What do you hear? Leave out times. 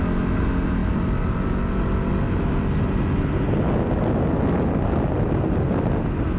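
Motorcycle engine running as it is ridden along a road.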